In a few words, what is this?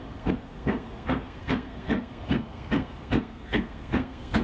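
steam locomotive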